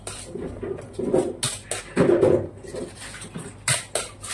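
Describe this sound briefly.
A metal icing spatula and scraper working whipped cream over a cake.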